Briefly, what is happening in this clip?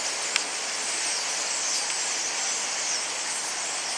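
Steady hissing din of a huge flock of common starlings gathering to roost in the reeds, thousands of calls and wingbeats blending into one high rush.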